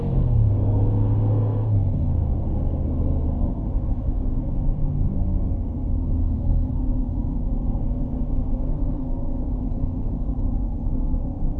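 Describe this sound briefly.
Ram pickup truck's engine and road noise heard from inside the cab, a steady low drone while driving in traffic.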